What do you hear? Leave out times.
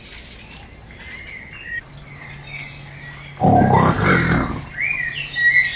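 Birds chirping.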